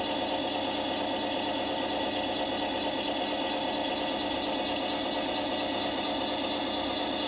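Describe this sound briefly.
RC tank turret traverse motor and gearbox whirring steadily as the Bergetiger's turret-mounted crane swings around.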